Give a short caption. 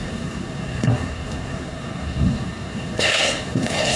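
Metal spoon scooping egg-and-mayonnaise sandwich filling and spreading it onto bread.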